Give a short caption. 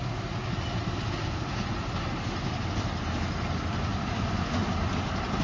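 DR1A diesel multiple unit arriving: its diesel engine and running gear grow steadily louder as it approaches.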